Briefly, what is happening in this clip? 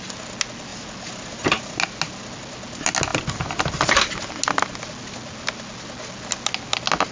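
Handling noise from a handheld compact camera: irregular sharp clicks and taps, some in quick runs, over a steady faint hiss.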